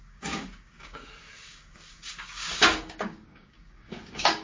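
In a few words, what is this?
jigsaw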